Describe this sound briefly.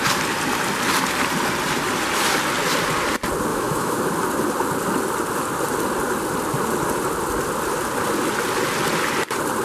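A small brook running over rocks, a steady rush of water.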